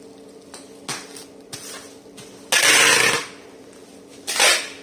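Black plastic packing wrap rustling and crinkling as it is handled and smoothed around a rolled package, with small rustles early on and two louder bursts, a longer one about three seconds in and a short one near the end.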